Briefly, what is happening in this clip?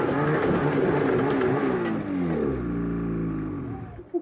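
Snowmobile engine revving up and down as the sled is ridden up a ramp onto a truck's sled deck.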